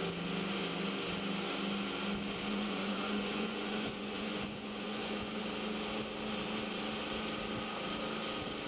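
Twin Mercury Racing QC4v 1100 twin-turbo sterndrive engines of a Cigarette 42X powerboat running at speed, a loud steady drone over wind and water rush. The engine pitch steps up about half a second in and then holds, and the sound cuts off suddenly near the end.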